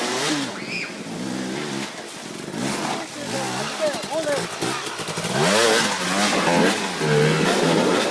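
Enduro motorcycle engine revving in repeated rising-and-falling bursts as the bike churns through deep mud, with muddy water splashing.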